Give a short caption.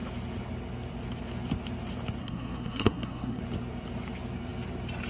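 A paper lyric insert and a clear plastic cassette case being handled, giving a few sharp clicks and taps.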